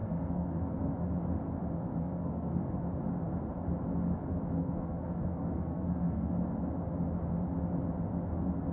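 Camera drone's propellers and motors humming steadily while hovering, an even, unchanging drone with a low buzzing pitch.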